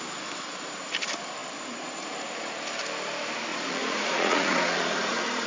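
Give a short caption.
Motor vehicle passing by.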